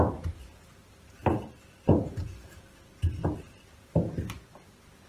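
Wooden rolling pin rolling cake dough thin on a silicone mat: a string of short, irregularly spaced thuds, about six, from the pin's strokes against the counter.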